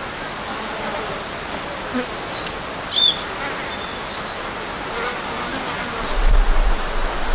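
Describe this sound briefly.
Insects buzzing steadily, with a few short high chirps scattered through.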